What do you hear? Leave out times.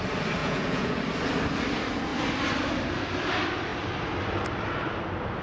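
Boeing 777-200 airliner's twin GE90 turbofan engines running at approach power as the jet passes low overhead on final approach.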